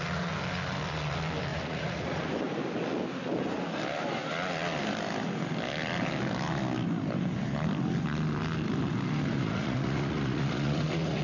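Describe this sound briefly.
Several motocross bikes' engines droning and revving as they race round the track. The pitch rises and falls as riders open and close the throttle.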